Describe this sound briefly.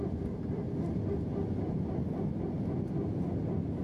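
Steady cabin noise of an Airbus A320-232 with IAE V2500 engines in flight, heard from a window seat: continuous engine and airflow noise with a steady hum.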